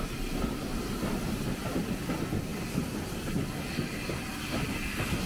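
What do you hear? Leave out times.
GWR 5600 class steam tank locomotive 5643 standing with a steady hiss. After a cut.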